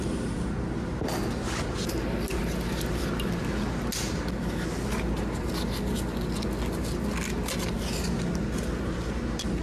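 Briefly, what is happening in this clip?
Mechanic's tools at work on a diesel engine's bolts and parts.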